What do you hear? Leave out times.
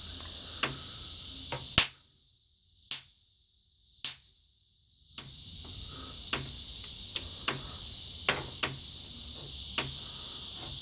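Kencove K-6 electric fence charger pulsing on test.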